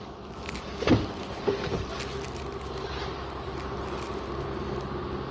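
A few soft knocks and handling noises as someone moves out of a truck's rear cab, the loudest a little over half a second in, then a faint steady low hum.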